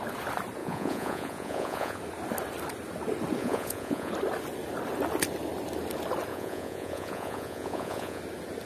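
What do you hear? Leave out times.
Shallow river water rushing and rippling over rocks, with a few sharp clicks scattered through it.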